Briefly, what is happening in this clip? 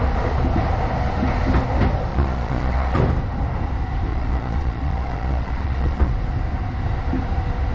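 Interior running noise of a JR Chuo Line E233-series electric commuter train at speed: a steady rumble of wheels on rail under a steady hum, with occasional clacks over rail joints.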